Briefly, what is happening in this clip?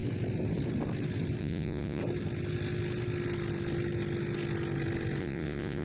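ATV (quad bike) engine running, a steady engine noise.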